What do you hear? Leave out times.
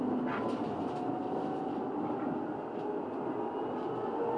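Munich R2.2 low-floor tram running on its rails, its motor whine slowly rising in pitch as it accelerates away from a stop.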